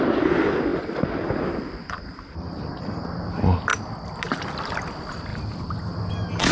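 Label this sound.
shotgun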